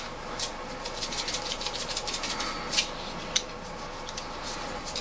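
Small hand-held garlic grinder being twisted over food: a fast run of dry clicks. The clicks thin out past the middle and pick up again near the end.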